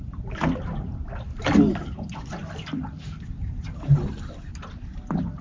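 Water slapping and sloshing against the hull of a small boat in irregular bursts, the loudest about one and a half seconds in.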